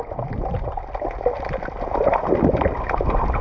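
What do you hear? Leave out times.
Muffled underwater sound picked up by a camera in a waterproof housing: water gurgling and surging around it as the swimmer moves.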